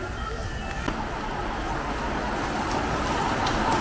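Town street ambience: a steady low rumble and noise with faint, indistinct voices.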